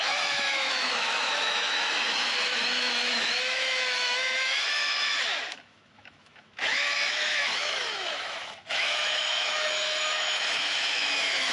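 Chainsaw running at full speed and cutting through a fallen log, its pitch dipping and rising as it works. It stops abruptly about five and a half seconds in, runs again for about two seconds, stops, then runs once more and winds down near the end.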